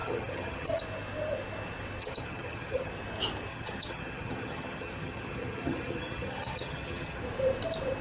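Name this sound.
computer mouse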